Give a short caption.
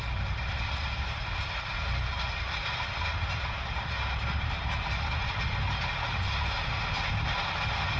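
John Deere 7430 tractor pulling a Pöttinger Terrasem seed drill across the field: a steady engine drone with a higher whine, growing gradually louder as the tractor draws nearer.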